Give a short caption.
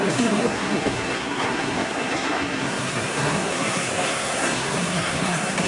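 Freight train passing: a DD51 twin-engine diesel-hydraulic locomotive hauling Taki 1000 tank wagons, its engine running steadily under the clack of wagon wheels over rail joints.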